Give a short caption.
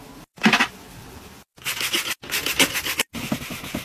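A duster and a cloth rubbing and wiping over a white laminate cube shelf, in short bursts that stop abruptly.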